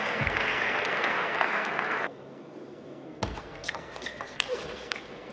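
Crowd applauding a won table tennis point, cut off abruptly about one and a half seconds in. Then come the sharp clicks of a celluloid table tennis ball bouncing on the table and being struck by a paddle, a strong click followed by a run of lighter ones.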